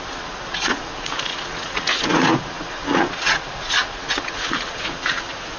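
Steel spatula scraping and spreading adhesive mortar across the top of a masonry block, in a series of short, irregular strokes with a few longer scrapes.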